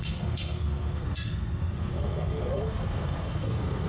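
A few sharp metallic taps in the first second and a half, a steel tool striking a glassblowing rod to knock the glass piece free, over the steady low rumble of a gas-fired glass furnace.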